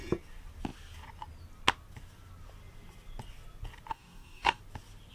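Rolling pin rolling out a stuffed paratha on a board, knocking against it about eight times at uneven intervals, over a low steady hum.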